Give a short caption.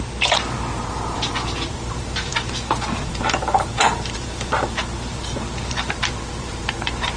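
Small kitchen handling sounds: scattered light clicks and taps of utensils against dishes.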